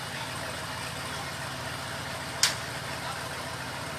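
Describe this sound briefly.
A truck engine idling steadily.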